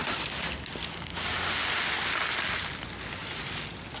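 Plastic bags and plastic wrap rustling and crinkling as hands dig through a dumpster's rubbish, with small crackles throughout and a louder stretch of rustling in the middle.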